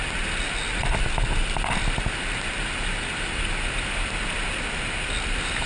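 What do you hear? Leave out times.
River water running steadily over a shallow stony pool.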